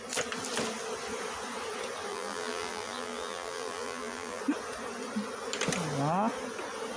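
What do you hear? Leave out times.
Swarm of Apis honeybees buzzing steadily around their exposed wild nest.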